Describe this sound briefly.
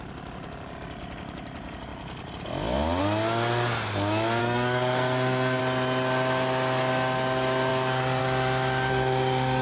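Shindaiwa EB240 handheld two-stroke engine blower idling.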